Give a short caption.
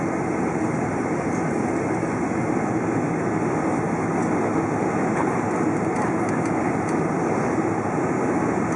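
Steady engine and airflow noise inside the cabin of a Boeing 747-400 with Rolls-Royce RB211 engines, descending on approach with flaps extended.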